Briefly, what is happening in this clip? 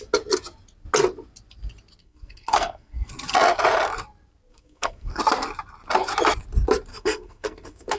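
A snap-off utility knife cutting into the thin wall of a plastic soda bottle, with irregular crackling and scraping as the plastic gives and is handled.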